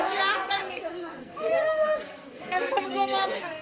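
Several people chatting at once, overlapping voices with no clear words.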